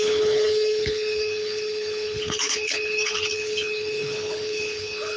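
A steady electric hum at one constant pitch, with a fainter high tone above it. About two to three seconds in come a few light clicks as a raccoon rummages in a metal tray of fruit.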